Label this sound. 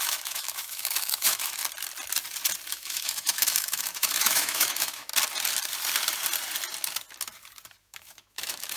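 paper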